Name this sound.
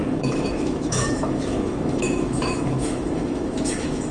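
fork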